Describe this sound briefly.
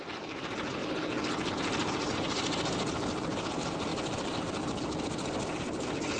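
EMD 567-series two-stroke diesel locomotive engine running steadily, heard from the locomotive's roof.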